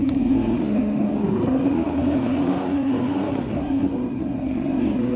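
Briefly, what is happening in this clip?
Vortec 350 small-block V8 in a 1978 Chevrolet pickup accelerating, heard from inside the cab.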